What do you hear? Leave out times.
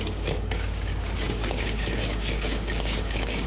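Gas wok burners running with a steady low roar while a steel ladle scrapes and clanks in a wok of stir-frying lobster, the food sizzling.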